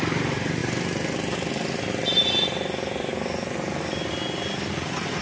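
Steady low rumble of wind buffeting and handling noise on a handheld phone microphone as the camera is swung about, with two brief high chirp-like tones around the middle.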